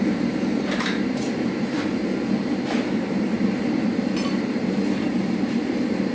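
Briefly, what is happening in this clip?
Hammer striking red-hot steel clamped in a vise.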